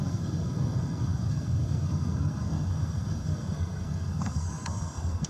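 Low, steady rumble of a Boeing 737-800 being pushed back by its tug, with a brief hiss and a sharp click about four and a half seconds in.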